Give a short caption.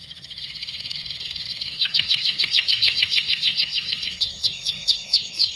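Domestic canary singing long rolling trills: phrase after phrase of fast repeated sweeping notes.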